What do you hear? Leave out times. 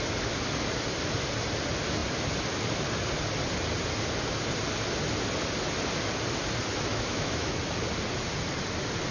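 A waterfall's steady rushing noise as it pours into a pool.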